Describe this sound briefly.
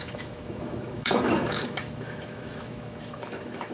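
Irregular metallic clicks and clinks of a socket ratchet and steel bolts being worked on an old Tecumseh small-engine crankcase, with a few louder clanks of tools and parts against metal.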